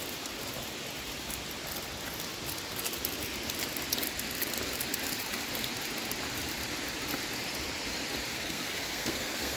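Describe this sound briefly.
Steady rushing of water.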